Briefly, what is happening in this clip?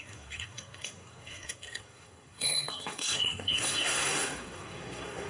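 Socket wrench and ratchet working the bolts of a stripped Honda Vario 125 engine: scattered sharp metallic clicks and clinks, some in quick runs.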